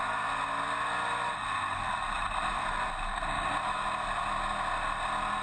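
Winged dirt modified race car's V8 engine running hard on track, heard loud from inside the open cockpit with heavy wind noise. Its pitch dips about one and a half seconds in and then climbs back up.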